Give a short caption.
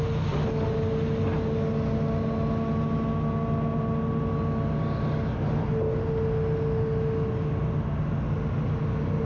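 Hitachi ZX210 amphibious excavator running.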